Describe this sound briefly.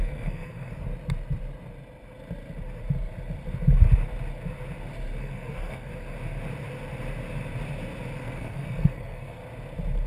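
Dirt bike engine running while the bike is ridden over a rough, rocky trail.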